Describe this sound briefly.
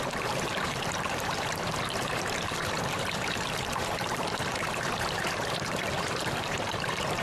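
Running water flowing steadily: an even rush dotted with many small splashes and trickles.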